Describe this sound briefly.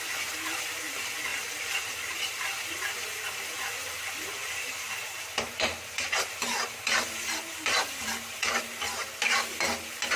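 Metal spoon stirring and scraping masala gravy in a black iron kadhai, over a steady sizzle of the masala frying.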